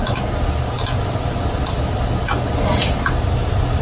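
Computer keyboard and mouse clicking: about eight sharp, sparse clicks, the first four in two quick pairs, over a low steady hum.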